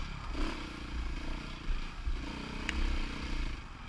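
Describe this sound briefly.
Dirt bike engine being ridden hard, its note rising and falling again and again as the throttle is opened and closed, over a constant low rumble.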